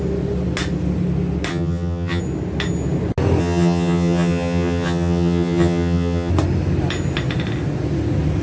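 Hand hammer striking a red-hot file blade on a steel anvil, forging it into a knife: ringing metal blows about once or twice a second, with a quick run of lighter taps about three quarters of the way through. A steady low hum runs underneath.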